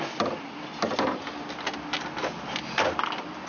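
Sharp knocks and cracks, several at uneven intervals, as a refrigerator's finned evaporator coil and the plastic parts around it are pulled and pried loose by hand.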